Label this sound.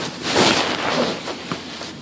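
cardboard box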